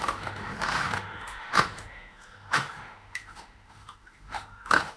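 Spoon stirring a liquid marinade thick with chopped garlic in a plastic tray: wet squishing, strongest in the first second or so, with three sharp clicks of the spoon against the tray.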